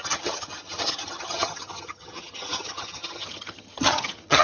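Paper hamburger wrappers rustling and crinkling as they are handled and unwrapped, with a breathy 'ha~' sigh about four seconds in.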